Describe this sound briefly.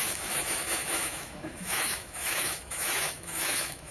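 Dry grains being winnowed on a round woven bamboo tray.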